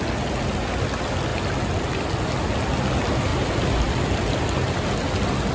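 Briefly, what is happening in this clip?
Heavy rain pouring onto a flooded parking lot: a steady hiss of drops splashing on wet pavement and standing water.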